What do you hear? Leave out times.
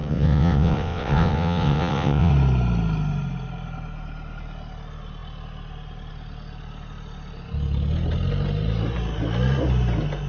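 Mitsubishi NL Pajero's 2.8-litre turbo-diesel revving in repeated surges while crawling up a rutted rocky climb under load, with a high whistle rising and falling with the revs. A few sharp knocks come between the surges.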